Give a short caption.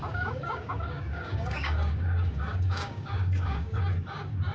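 Chicken clucking.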